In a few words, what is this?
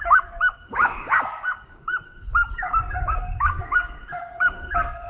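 dogs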